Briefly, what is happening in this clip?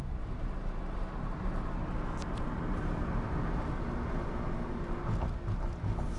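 Car engine and tyre noise heard from inside the cabin while driving, steady throughout, with the engine note slowly shifting in pitch now and then.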